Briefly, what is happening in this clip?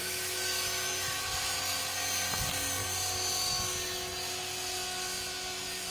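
Align T-Rex 500 DFC electric RC helicopter in flight: a steady high whine from its motor with the whir of the spinning rotor blades.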